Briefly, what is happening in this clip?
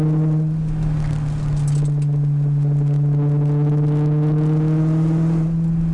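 A supercharged E92 BMW M3's V8 engine heard from inside the cabin while driving through curves, over a low road rumble.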